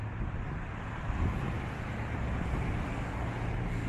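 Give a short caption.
Road traffic on a city street.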